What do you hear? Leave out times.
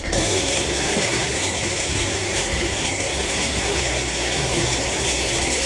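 Small motorcycle engine running at low speed with a rattly, machine-like tone as the bike rolls slowly over a beach of loose shells, under a steady hiss.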